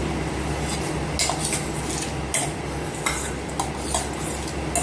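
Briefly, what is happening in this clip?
Steel utensils and a ladle clinking against a steel pot of boiling milk as rice is added and stirred in.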